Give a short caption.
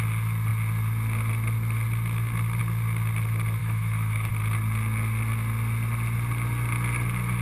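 Steady drone of a moving motor vehicle's engine, its pitch shifting slightly now and then.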